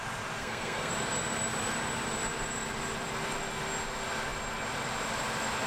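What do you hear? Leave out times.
Claas Lexion 770 TT combine harvester running under load while harvesting grain.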